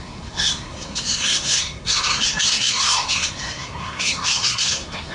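Parrots screeching, several overlapping calls in bursts about once a second, some sliding up and back down in pitch.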